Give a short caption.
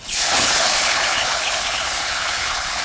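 Liquid hitting a hot cast-iron skillet and sizzling.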